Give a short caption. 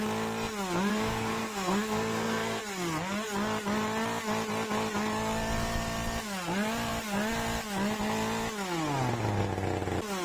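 ECHO CS-2511TS top-handle chainsaw's small two-stroke engine, run with no bar or chain fitted, revved up and down again and again on the throttle during carburetor adjustment.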